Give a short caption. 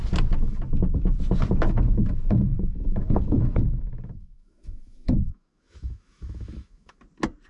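Pop-up roof of a kei-car camper being pulled down and closed by hand.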